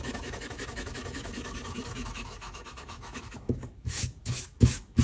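Eraser rubbing out pencil lines on paper: quick, light scrubbing at first, changing about three and a half seconds in to louder back-and-forth strokes, about three a second.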